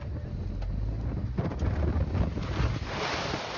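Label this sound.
wind noise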